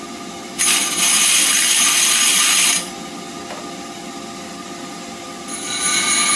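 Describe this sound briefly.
Bench grinder running steadily while a steel blade blank for a woodturner's cutting tool is pressed to the wheel in repeated passes, each a high-pitched grinding rasp over the motor's hum.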